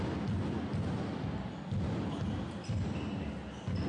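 Handball game play on a sports hall floor: repeated thuds of the ball and players' feet with a heavy hall echo, and a few short high squeaks near the middle.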